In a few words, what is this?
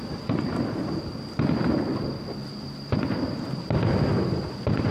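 fireworks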